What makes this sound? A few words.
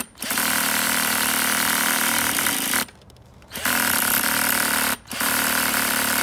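cordless drill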